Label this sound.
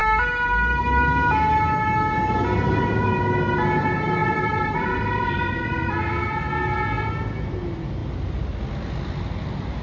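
siren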